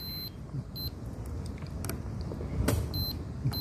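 Multimeter continuity beeper sounding in short, broken beeps as the probes make and lose contact with a crushed calaverite grain, then holding a steady tone near the end. The beep means current is passing through the grain.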